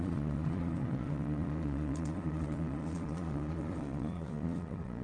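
Volvo Citybus double-decker's diesel engine running on the move, heard from inside the upper deck, with a few light rattles. The engine note holds steady, then drops about four seconds in.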